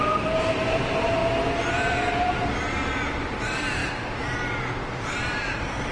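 X'Trapolis electric multiple unit pulling out, its traction motors whining and rising in pitch as it accelerates, the whine fading out about two seconds in. From about one and a half seconds in, a bird calls about five times in short repeated calls.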